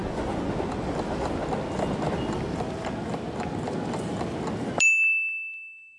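Low, steady train-station background ambience with faint clicks, then a single bell chime about four and a half seconds in that signals time is up; the ambience cuts off and the chime rings out.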